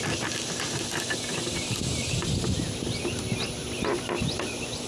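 Outdoor ambience with a steady high insect buzz and scattered light clicks and knocks of handling, most of them about three and a half seconds in.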